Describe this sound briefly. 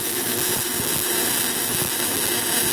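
Electric arc welding on a steel bracket: a steady crackling hiss from the arc.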